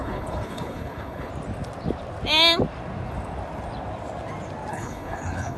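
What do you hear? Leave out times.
Two dogs play-wrestling.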